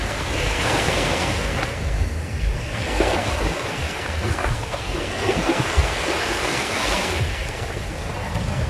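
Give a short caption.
Sea surf.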